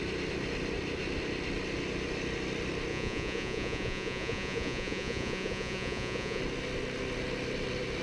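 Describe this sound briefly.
Small ATV engine running at a steady cruising speed, heard from the rider's seat with wind rushing over the microphone.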